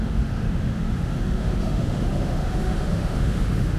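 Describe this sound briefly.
Road traffic on a busy city street.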